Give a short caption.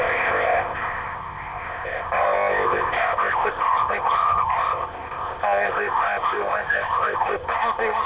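Cobra 148 GTL CB radio's speaker playing a crowded channel: several overlapping, hard-to-make-out distant voices over hiss.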